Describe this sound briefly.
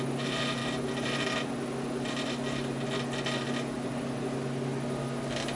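Delta 16.5-inch drill press running in its low belt range and slowing as its variable frequency drive is turned down. Under a steady motor hum, the drive belt makes a creaking noise in repeated bursts; the owner isn't sure what it is and thinks it might wear itself out.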